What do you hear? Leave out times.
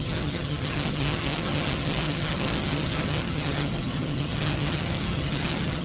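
Steady rumble of tyres on a wet highway and rain on the windshield, heard inside a Honda Odyssey minivan's cabin while driving through heavy rain.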